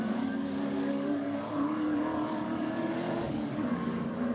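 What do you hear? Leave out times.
Sports sedan race cars running hard on the circuit, engine notes rising and falling through gear changes.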